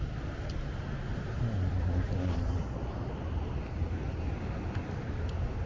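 Beach ambience: a steady low rumble of wind on the microphone under the hiss of surf, swelling slightly about one and a half seconds in.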